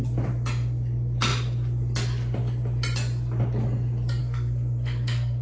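Spoons clinking and scraping against bowls as people eat: a dozen or so short clicks at irregular spacing, over a steady low hum.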